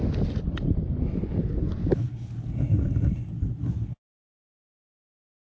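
Wind buffeting the microphone, a low rumbling noise broken by a few sharp knocks, which cuts off abruptly to silence about four seconds in.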